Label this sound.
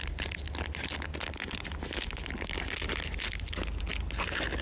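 plastic packet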